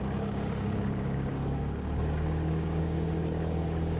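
Cessna 172 Skyhawk's piston engine and propeller running at full takeoff power during the takeoff roll, heard from inside the cabin: a steady, loud drone whose pitch shifts a little about halfway through.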